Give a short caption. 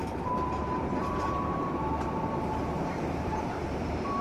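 Steady rumble of two diesel-hauled passenger trains standing at a platform, running while stopped, with faint steady whines coming and going.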